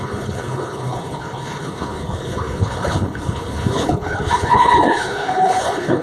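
Rooster crowing once: a long call starting about four seconds in, dropping lower in pitch toward its end.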